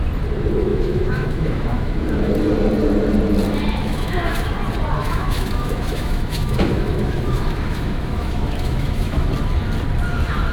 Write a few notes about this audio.
In the museum hall, Many students